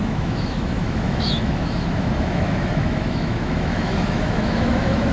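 Steady road traffic noise from passing cars, with a brief high chirp about one and a half seconds in.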